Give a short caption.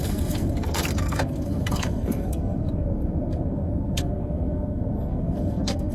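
Steady low hum of a parked car's idling engine and air conditioning, heard from inside the cabin. Scattered small clicks and scrapes of a plastic fork in a food cup, with some chewing, sit over it.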